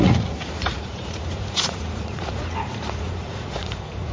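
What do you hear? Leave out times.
Aluminium-tube beach cart being wheeled and lifted onto a pickup truck.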